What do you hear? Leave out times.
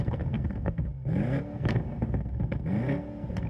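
2022 BMW M850i's 4.4-litre V8 being blipped over and over through the exhaust.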